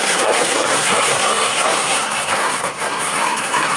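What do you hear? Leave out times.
Hand-cranked plastic food chopper spun fast, its blades churning and rattling through dry crumbly food in the bowl.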